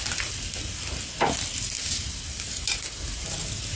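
Pig's head and okra sizzling on a wire grill over charcoal, with a steady faint crackle and two sharp clicks about a second and a half apart.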